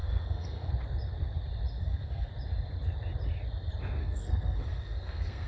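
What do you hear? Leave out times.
Insects calling steadily, a constant high trill with rows of short repeated chirps above it, over a low steady rumble.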